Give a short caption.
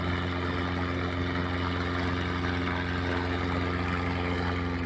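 Boat's Nissan TD27 four-cylinder diesel engine running flat out at a steady pitch, a loud unbroken drone over the rush of water and wind as the hull planes at speed.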